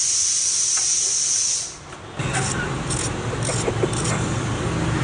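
A steady high hiss fades out about two seconds in. After it, over a low background rumble, a small knife scrapes the skin off a raw potato in four short strokes about half a second apart.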